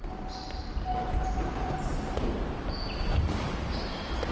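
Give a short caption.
Boxers' footwork on a ring canvas: shoes squeaking in short high chirps and feet thudding on the mat, with a few sharp knocks, over a steady low rumble.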